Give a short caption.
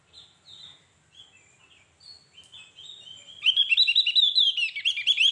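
Javan grey-throated white-eye (opior Jawa) singing.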